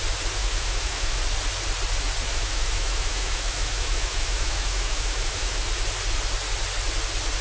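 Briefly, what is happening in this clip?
Loud, steady static hiss with a low hum beneath it, unchanging, with no other sound standing out.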